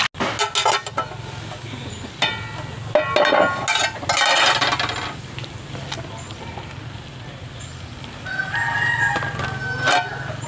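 A rooster crowing loudly about three seconds in, and again more quietly near the end, with a few sharp clicks at the very start.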